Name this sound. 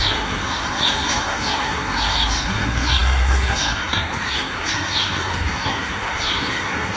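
birds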